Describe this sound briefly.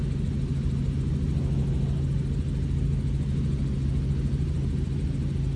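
Small helicopter in flight, heard from inside the cabin: a loud, steady drone of engine and rotor with a constant low hum.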